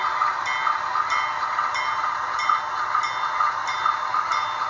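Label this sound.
model locomotive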